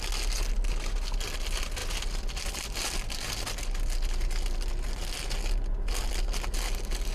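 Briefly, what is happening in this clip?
Clear plastic packaging crinkling and rustling as it is handled, a dense run of small crackles.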